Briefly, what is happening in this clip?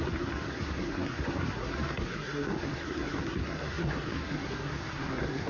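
A 50cc moped engine running at a steady cruise, heard as a constant hum under the rush of riding wind and road noise on the microphone.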